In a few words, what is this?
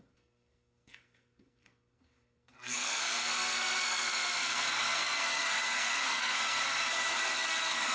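tubing notcher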